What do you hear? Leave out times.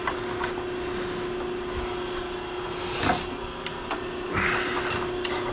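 Scattered metal clicks, knocks and a short clatter from handling a drill chuck and hand tools at a vertical milling machine, over a steady hum.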